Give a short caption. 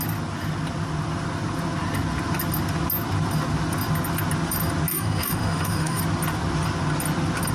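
Metal clinks and clicks from a socket on an extension bar as bracket bolts are undone under a car, scattered irregularly over a steady low hum.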